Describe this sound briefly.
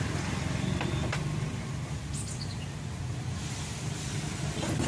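Metal spatula striking and scraping a steel wok during stir-frying, about a dozen sharp, irregular clinks, over a steady low rumble.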